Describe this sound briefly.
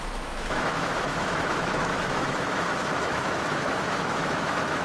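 Steady rain, a soft hiss with scattered drop ticks, that grows louder in two steps.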